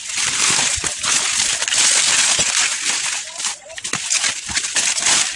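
Dry corn leaves and stalks rustling and crackling as someone pushes through the rows on foot, with a brief lull about three and a half seconds in.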